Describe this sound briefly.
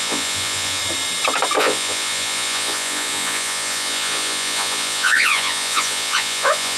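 Stepper motors of a home-built diode-laser fabric cutting table whining in short squeaky bursts that slide up and down in pitch as the laser head traces small cuts, over a steady background hiss.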